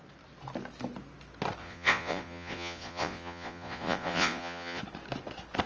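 Small cardboard accessory box and its cardboard insert being handled and pulled apart: irregular crinkling, rustling and light taps, starting about half a second in.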